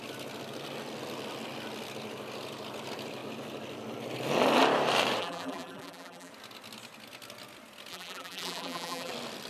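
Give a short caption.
An engine running steadily.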